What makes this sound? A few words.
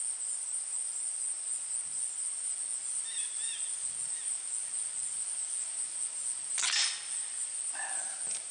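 air rifle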